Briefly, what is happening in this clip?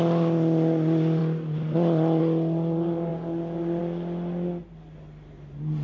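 Race car engines at high revs on a hillclimb.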